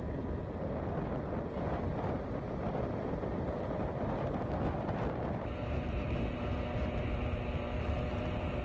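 Kinetic Luna moped's small two-stroke engine running at road speed close ahead, under heavy wind noise on the microphone, with a harsh, awful-sounding note. About five and a half seconds in, a steady droning engine tone comes through more clearly.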